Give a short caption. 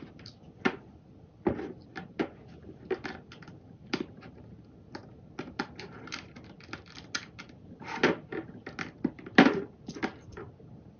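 Small plastic LEGO bricks clicking and clattering in quick, irregular ticks as pieces are picked from a loose pile and pressed together.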